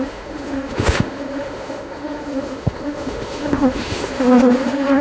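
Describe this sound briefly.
Agitated honeybees buzzing around their hive: a steady hum.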